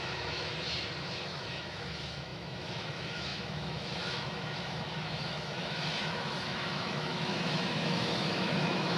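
Airbus A320-232's twin IAE V2500 turbofan engines running at taxi power: a steady jet rumble with faint high steady tones, growing louder toward the end as the airliner taxis past.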